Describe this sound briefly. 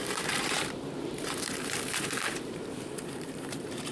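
Dry dead saplings and twigs being snapped and broken off by hand: a run of irregular crackling bursts with several sharp cracks.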